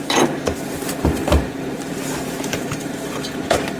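A cardboard box being opened by hand: a brief rustle of the lid just after the start, two soft knocks around a second in, and a sharp click near the end.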